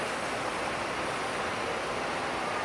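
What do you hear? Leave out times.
MAN NL323F Lion's City single-deck diesel bus idling at a stop, a steady engine noise.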